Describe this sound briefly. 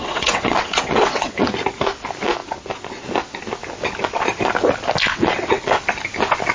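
Close-miked biting and chewing of sauce-glazed Korean fried chicken drumsticks (yangnyeom chicken), the coating crunching, with many irregular sharp clicks and a few louder bites.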